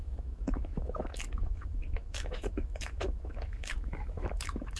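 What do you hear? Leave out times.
Close-miked eating of a soft cream-topped cake: wet lip smacks and chewing clicks at an irregular pace, with a wooden spoon scraping the paper box as she scoops.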